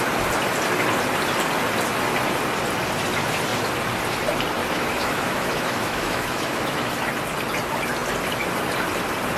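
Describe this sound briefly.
Heavy rain falling steadily: a dense, even hiss with scattered ticks of individual drops.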